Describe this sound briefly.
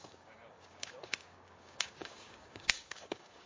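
A series of about eight sharp, irregularly spaced cracks.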